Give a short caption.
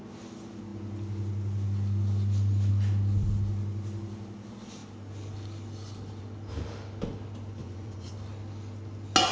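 Scattered knocks, clinks and clatter of hard items being handled.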